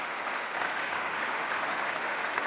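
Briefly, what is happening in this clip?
Audience applauding.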